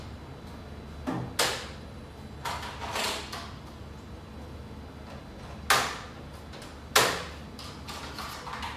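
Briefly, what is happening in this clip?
Plastic clicks and knocks of LED grow-light bars and their clips being handled and fitted onto a PVC pipe frame, a dozen or more sharp hits at irregular intervals, over a low steady hum.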